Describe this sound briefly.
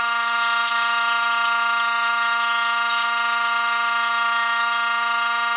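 Scroll saw running and cutting through a wooden stencil blank: a steady buzzing hum with the rough rasp of the blade in the wood.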